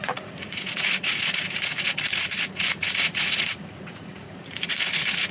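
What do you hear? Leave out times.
A 3x3 speedcube turned rapidly, its layers clicking and clacking in two fast flurries with a short pause between, after some lighter scattered turns.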